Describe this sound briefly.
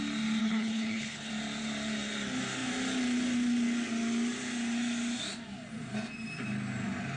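Engine of an 8500 lb class pulling truck running hard at high rpm.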